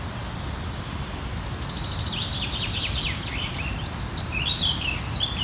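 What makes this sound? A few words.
songbird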